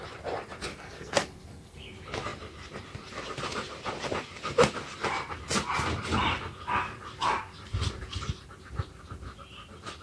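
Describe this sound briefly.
A dog panting in several bursts of rapid breaths, with scattered light clicks in between.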